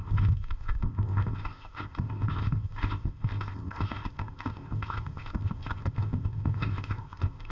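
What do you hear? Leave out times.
Kayak paddling with a double-bladed paddle, picked up by a chest-strapped camera.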